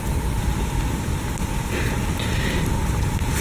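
Two sharp clicks, one about one and a half seconds in and a louder one near the end, from a blackened camping pot handled by its clip-on metal gripper, over a faint steady low rumble of outdoor background.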